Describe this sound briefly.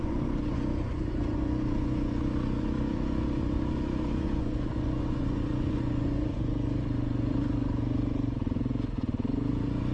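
Beta 350 RR dirt bike's four-stroke single-cylinder engine running at a fairly steady pitch under light, even throttle while riding a trail, with a few brief knocks along the way.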